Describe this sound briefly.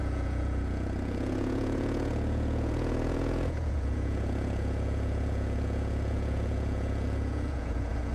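Kawasaki W650 motorcycle's air-cooled parallel-twin engine running under way over a steady low rumble.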